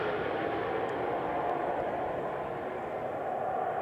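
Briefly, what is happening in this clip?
Jet noise from a pair of BAC Strikemaster jet trainers' Rolls-Royce Viper turbojets, growing louder as they dive and come over.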